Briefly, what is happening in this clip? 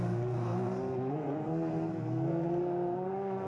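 Several racing car engines running at once as the cars lap a dirt track, their notes rising and falling as they accelerate and lift through the corners.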